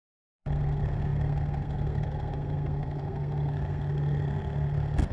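A steady low mechanical hum, like a motor or engine running at idle, cuts in abruptly after about a second of silence and holds unchanged, with a short click near the end.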